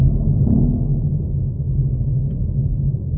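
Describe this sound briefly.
Hyundai Veloster N's turbocharged 2.0-litre four-cylinder engine and exhaust heard from inside the cabin: a low rumble that fades as the car slows in traffic.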